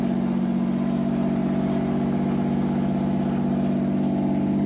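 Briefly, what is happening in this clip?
Toyota 2JZ inline-six, swapped into a Mk3 Supra, running on its first start after the swap and idling steadily.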